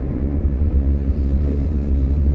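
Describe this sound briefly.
A car driving at a steady speed, heard from inside the cabin: an even, low rumble of engine and road noise.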